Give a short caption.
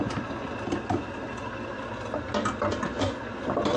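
Stainless-steel mixing bowl and stand-mixer whisk attachment knocking and clinking as the bowl of whipped cream is scraped, moved and fitted to the mixer.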